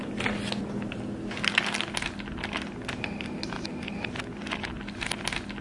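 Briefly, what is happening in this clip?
Crinkling and rustling, with many small irregular crackles and clicks, over a faint steady hum.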